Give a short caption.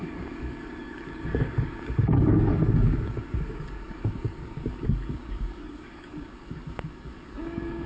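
Underwater diver propulsion vehicle (scooter) heard through the water.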